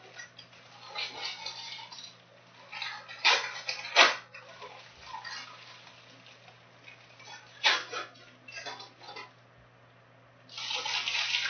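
Foil-wrapped trading card packs rustling and clacking as they are handled and stacked, in several short bursts, loudest about three and a half seconds in.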